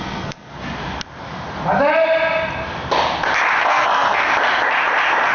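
Three sharp slaps about two-thirds of a second apart, a brief shout about one and a half seconds in, then a small group of onlookers breaking into steady applause from about two and a half seconds in as the timed sparring round ends.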